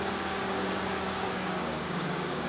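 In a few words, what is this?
car engine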